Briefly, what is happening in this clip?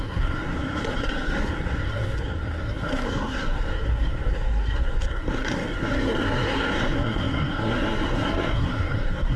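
Dirt bike engine running while the bike rides a rough trail, with rattling and clatter from the bike over the ground.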